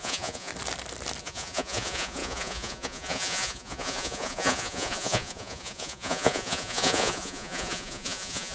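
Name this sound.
wrapping paper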